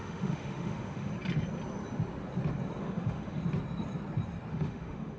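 A Vienna tram passing close by: its wheels rumble and clatter on the rails, with a regular thump about twice a second, a few sharp clicks and a faint high squeal. The sound dies away near the end.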